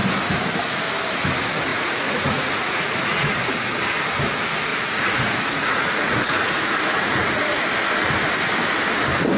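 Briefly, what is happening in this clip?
Automatic trigger-spray capping machine running: a steady, dense mechanical hiss and rattle, peppered with many small irregular clicks as bottles and trigger heads move through it.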